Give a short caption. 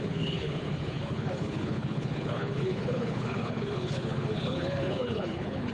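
Several people talking indistinctly over a steady low rumble.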